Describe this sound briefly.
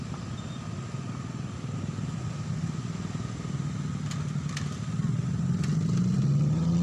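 Motorcycles and cars pulling across a railway level crossing: a crowd of small motorcycle engines running and revving as they move off, with a steady high-pitched tone running underneath throughout.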